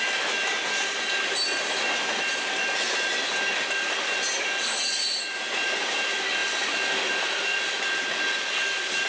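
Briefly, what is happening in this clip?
Freight train cars, mostly loaded tank cars, rolling past close by.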